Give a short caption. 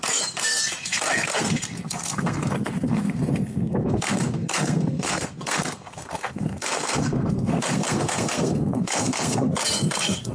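Red-dot-sighted competition pistol fired in fast strings of shots.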